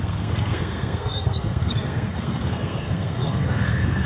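Dense road traffic of motorcycles and buses: engines running with a steady low rumble, a short hiss about a second in, and a few brief faint high squeaks.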